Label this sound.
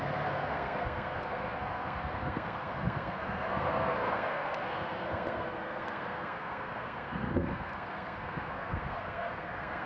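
traffic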